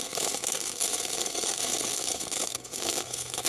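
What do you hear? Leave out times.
Electric arc welding on a motorcycle sidecar.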